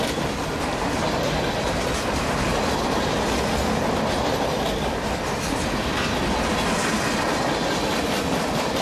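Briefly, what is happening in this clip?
CN mixed freight train of boxcars and tank cars rolling past close by: a continuous rolling noise of steel wheels on rail, with the rapid clickety-clack of wheels crossing rail joints.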